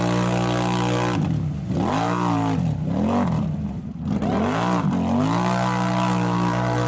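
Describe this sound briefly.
ATV engine held at high revs while churning through a deep mud hole, giving a steady, loud drone. The revs drop briefly and climb straight back several times as the throttle is lifted and reapplied.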